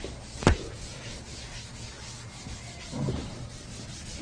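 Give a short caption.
Scratchy rubbing on a blackboard in quick repeated strokes.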